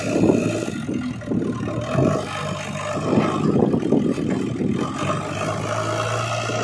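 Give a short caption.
JCB 3DX backhoe loader's diesel engine running steadily under load as the machine drives and scoops soil with its front bucket, with scraping and clatter of earth.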